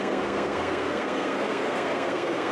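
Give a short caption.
Diesel engines of an InterCity 125 (HST) Class 43 power car working as the train pulls away from a standstill.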